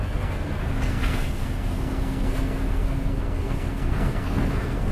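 Double-decker bus running, heard from inside on the upper deck: a steady low engine and road rumble, with a steady hum joining about a second in.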